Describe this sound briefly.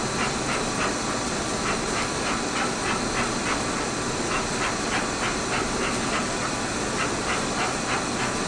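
Solder-paste stencil printer's vision gantry moving.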